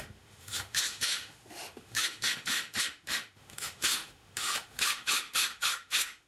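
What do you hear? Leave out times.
Small metal screws rattling and clinking in a glass jar and being tipped out onto a wooden workbench.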